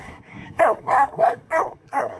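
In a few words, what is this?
dog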